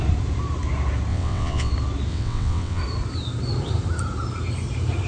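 Outdoor background: a steady low rumble with faint birds chirping at intervals, and a faint click about one and a half seconds in.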